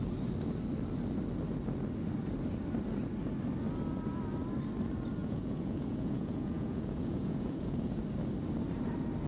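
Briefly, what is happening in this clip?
Jet airliner heard from inside the cabin as it rolls along the runway for takeoff: a loud, steady, deep rumble of the engines and the wheels on the runway.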